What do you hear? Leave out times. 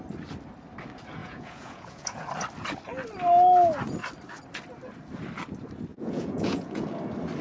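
Dogs playing and scuffling.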